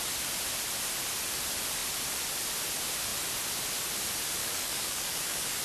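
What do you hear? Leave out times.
Steady colored noise used as a sleep sound: an even, unbroken hiss, brightest in the high end, that does not change.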